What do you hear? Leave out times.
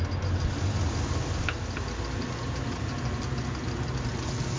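Egg-pancake batter sizzling on a hot flat griddle as it is ladled on.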